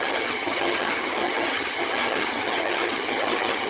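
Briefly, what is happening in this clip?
Container freight train's wagons rolling past close by, their wheels giving a rapid, steady, rhythmic clickety-clack over the rail joints.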